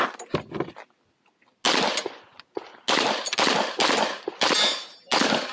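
Pistol shots fired in quick strings: a few shots, a pause of about a second, then a fast run of shots.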